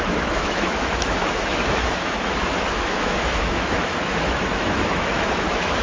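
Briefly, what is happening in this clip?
River water rushing steadily over shallow rapids, an even, continuous wash.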